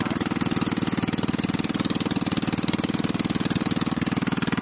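Small single-cylinder air-cooled engine of a homemade tracked crop sprayer running steadily, its exhaust beating at a fast even rhythm.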